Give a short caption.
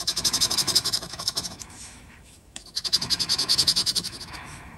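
A coin scratching the scratch-off coating of a scratchcard in rapid back-and-forth strokes.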